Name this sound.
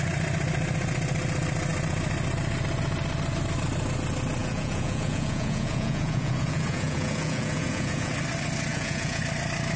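diesel locomotive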